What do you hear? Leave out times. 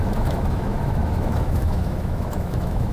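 Steady low road and engine rumble inside a coach bus cruising on a highway.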